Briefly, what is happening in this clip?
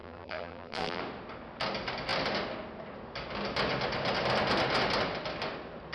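Heavy steel litter receptacle's door and latch being worked.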